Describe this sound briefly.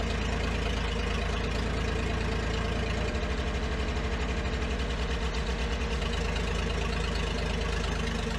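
1970s John Deere 310 backhoe's diesel engine running steadily while its hydraulics work the backhoe boom and bucket.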